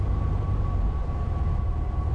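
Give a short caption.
Cessna 172's piston engine and propeller running steadily, heard inside the cabin as a loud, unbroken drone with a steady high whine over it.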